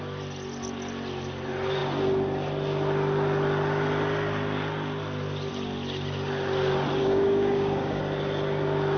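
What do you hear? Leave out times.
Car engine held at high revs in a burnout, rear tyres spinning and squealing.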